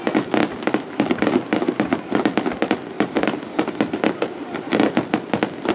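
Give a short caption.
Fireworks display going off in a rapid barrage.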